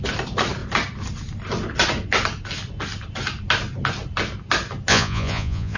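Tarot deck being shuffled by hand, the cards snapping together in a steady run of short clicks, about three or four a second. A louder slap of cards comes near the end.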